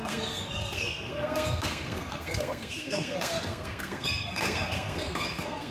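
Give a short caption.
Badminton play in a sports hall: the sharp cracks of rackets hitting a shuttlecock come irregularly throughout, over the echoing chatter of many voices across the hall.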